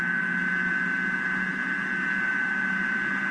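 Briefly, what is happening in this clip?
Steady hiss from a live nest-cam microphone feed, with a constant high-pitched whine running through it and a faint low rumble that rises and falls.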